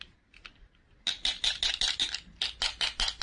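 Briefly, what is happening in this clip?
Small plastic dolls and their clip-on plastic dresses clattering against each other and the bowl as they are rummaged through and handled, in several separate bursts, some of them quick runs of sharp clicks.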